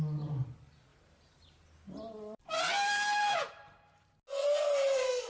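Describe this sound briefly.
A run of animal calls.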